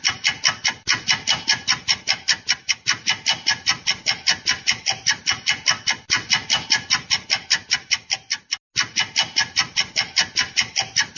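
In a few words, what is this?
clock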